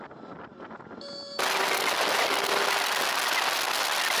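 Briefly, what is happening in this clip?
Riding noise from a motorcycle on the move.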